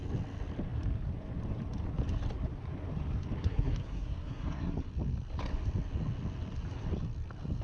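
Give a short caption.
Mountain bike riding fast down a dirt trail: wind rushing over the microphone with the rumble of tyres on dirt, broken by frequent clicks and knocks as the bike rattles over bumps.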